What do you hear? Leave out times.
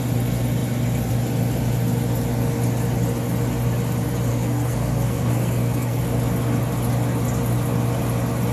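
Aquarium filter pump running steadily: a constant low hum with the wash of moving water over it.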